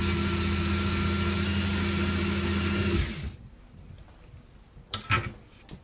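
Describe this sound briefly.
Dremel rotary tool running steadily for polishing, its high whine wavering slightly in pitch.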